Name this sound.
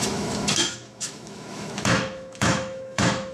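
hammer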